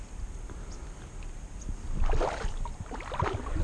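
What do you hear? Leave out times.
Small birds singing in repeated bursts of quick, falling chirps, over a low rumble.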